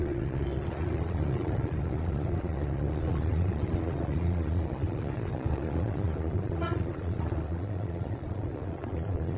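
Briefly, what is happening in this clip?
The Hino-powered diesel engine of an Ashok Leyland Viking bus, heard from just behind, running with a deep steady exhaust drone.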